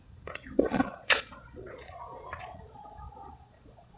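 Close-miked chewing and wet mouth sounds of a person eating chicken with rice by hand, with a few sharp clicks in the first second and a half.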